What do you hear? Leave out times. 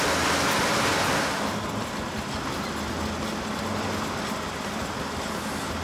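A large wood-grinding machine running, a steady heavy rush of engine and grinding noise over a low hum.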